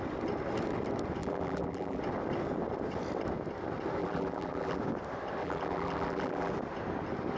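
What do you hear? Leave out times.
Wind rushing over a bicycle-mounted camera's microphone while riding, mixed with tyre and road noise, with scattered sharp clicks from the mount over bumps.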